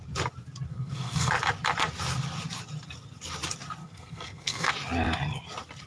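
Lemongrass leaves and stalks rustling and tearing as they are pulled and snapped by hand, with a cluster of sharp cracks about two seconds in, another near five seconds, and one at the end.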